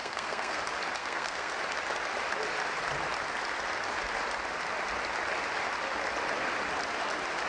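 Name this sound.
applause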